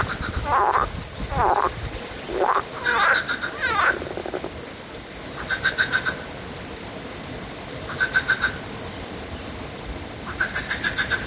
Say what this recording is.
Croaking frogs in a pond. Recorded with mobile phone.